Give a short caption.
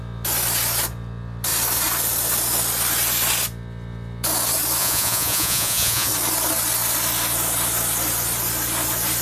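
Pneumatic abrasive spot blaster gun blasting baking soda at a cast-iron turbo housing and exhaust manifold to strip the rust: a loud, steady hiss of compressed air.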